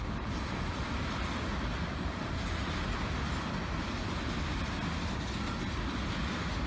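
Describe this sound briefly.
A freight train of empty ethanol tank cars rolling steadily past, with a constant rumble of wheels on rail, scattered clicks over the rail joints and a few brief faint wheel squeals.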